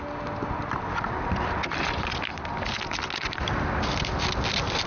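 Wood campfire crackling, with irregular sharp pops and snaps over the steady sound of a pot boiling hard on the fire.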